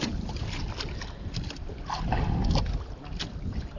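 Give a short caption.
Wind buffeting the microphone over water noise aboard a small outrigger fishing boat, a fluctuating low rumble. A few light clicks and knocks come from handling the catch and gear on the wooden deck.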